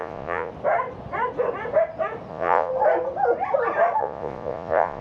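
Several dogs barking and yipping at once, short high calls overlapping and repeating several times a second without a break.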